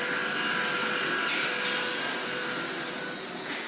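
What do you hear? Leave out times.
Automatic bucket filling line running.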